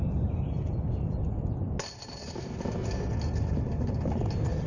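Low wind rumble, then from about halfway the steel chains of a disc golf basket jingling and clinking as a disc is pulled out of them; the sound cuts off suddenly near the end.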